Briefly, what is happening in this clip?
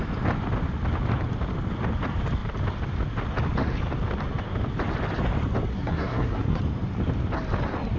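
Wind rushing over a moving camera's microphone at racing speed, a steady loud buffeting with many small clicks and rattles through it.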